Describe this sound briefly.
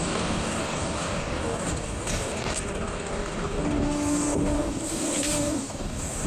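Diesel engine of a John Deere 5530 tractor carrying a Dasmesh 912 combine harvester, running steadily.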